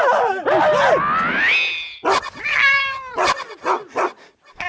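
A string of high-pitched, meow-like wailing cries that rise and fall in pitch, one gliding upward about a second in, then several short falling cries.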